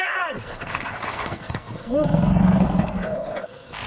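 A short shout, then about two seconds in a loud, steady low roar that holds one pitch for about a second and a half and stops shortly before the end.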